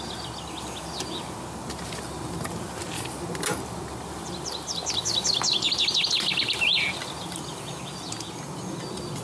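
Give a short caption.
A songbird chirping now and then.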